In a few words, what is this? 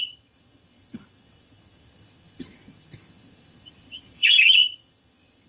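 bulbul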